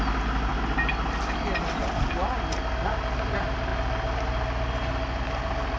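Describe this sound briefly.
John Deere 7505 tractor's diesel engine running steadily.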